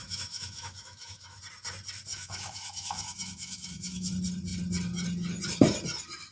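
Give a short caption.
Wire balloon whisk beating half-and-half in a glass mixing bowl.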